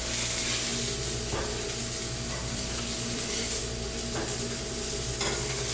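Floured fish steaks and fillets frying in lard on a flat griddle, a steady sizzle throughout. A few short taps and scrapes of a metal spatula against the griddle as pieces are turned.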